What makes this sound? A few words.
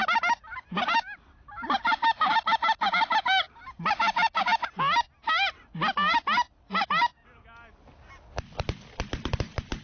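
goose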